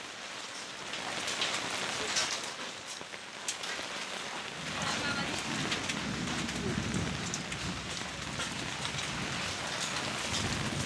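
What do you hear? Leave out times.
Heavy rain with hail falling, a dense steady hiss peppered with many sharp clicks of hailstones striking.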